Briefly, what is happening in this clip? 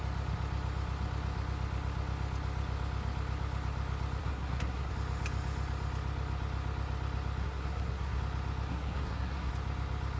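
Hino Dutro bucket truck's engine running steadily to power the hydraulics while the aerial boom telescopes out.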